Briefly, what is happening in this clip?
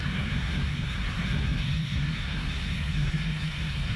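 Freefall wind rushing hard over a helmet-mounted camera's microphone during a wingsuit flight: a loud, steady roar with no break.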